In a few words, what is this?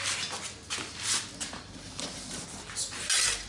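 cookware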